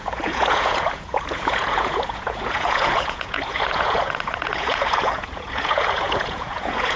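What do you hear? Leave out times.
Legs wading through shallow floodwater.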